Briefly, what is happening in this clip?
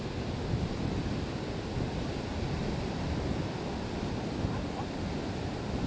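Ocean surf breaking and washing ashore in a steady rush, with wind on the microphone.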